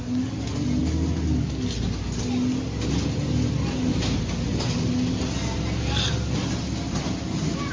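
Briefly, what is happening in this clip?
Inside an Alexander Dennis Enviro 400 double-decker bus on the move: a steady low engine and road rumble.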